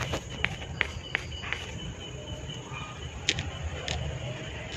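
A few faint, sharp clicks and light taps as a neon test pen's metal tip is handled against a transformer's metal parts. Insects chirp faintly and repeatedly in the background.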